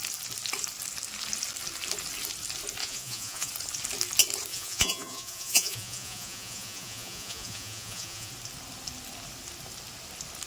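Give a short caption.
Dried red chillies popping and crackling in hot mustard oil in a kadai.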